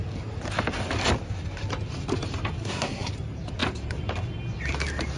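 Paper packing rustling and crinkling as it is pulled out of a cardboard box, with irregular crackles and a few sharp ticks.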